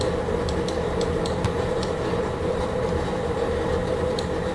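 A steady rumbling hum, with short runs of quick clicks from a computer mouse's scroll wheel as the web page is scrolled.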